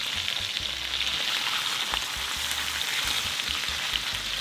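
Sesame-crusted tuna steaks searing in hot olive oil in a frying pan: a steady sizzle with sesame seeds popping and crackling in the oil.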